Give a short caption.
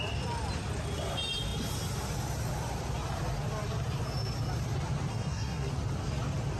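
Steady low rumble of urban background noise.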